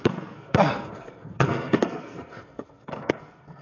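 Basketball dribbled on a hardwood gym floor and passed hard off the wall, then put up for a layup. About eight sharp bangs at uneven spacing, the loudest under a second in, each ringing briefly in the large gym.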